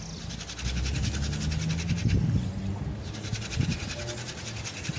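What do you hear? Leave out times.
Friction-fire hand drill.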